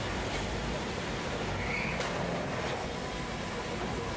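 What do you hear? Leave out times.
Heavy diesel earthmoving machinery, a bulldozer working with a dump truck, running loud and steady.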